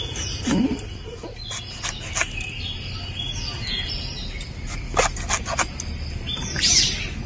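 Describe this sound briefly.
Birds chirping in the background, with a scatter of sharp clicks and knocks as a brinjal is sliced into thick rounds on a bonti blade and the rounds drop into a steel bowl.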